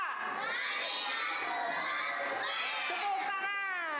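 A group of children shouting together, many high voices overlapping in one long, drawn-out cry.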